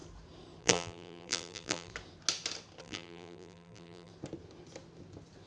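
Metal latches on an aluminium-edged flight case being flipped open: one sharp click about a second in, then a quick run of smaller clicks and clacks over the next two seconds, with a few faint knocks later.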